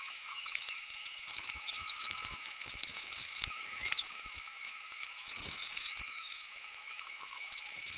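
Small plastic LEGO bricks clicking and rattling as they are picked from a pile and pressed together by hand, with crinkling of a plastic parts bag. It is light, irregular ticking throughout, with a louder crackly burst about five and a half seconds in.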